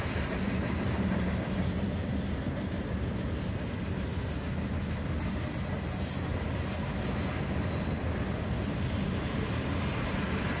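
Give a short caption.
Freight train's covered hopper cars rolling past steadily: the continuous rumble and clatter of steel wheels on the rails.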